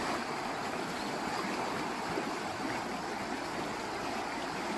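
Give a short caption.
River water flowing in a steady rush.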